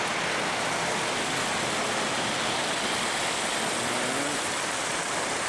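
Model train running on a layout's track: a steady rushing, whirring noise.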